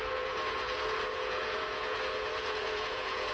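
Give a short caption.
Steam locomotive whistles sounding in a series of separate recordings. First a few short toots.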